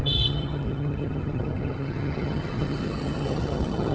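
Wind rushing over the microphone and tyre rumble of a Honda Activa scooter coasting downhill with its engine switched off. A brief high-pitched squeak cuts in about half a second in.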